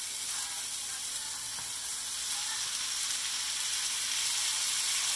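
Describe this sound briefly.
Diced onions and peppers sizzling in oil in a hot frying pan.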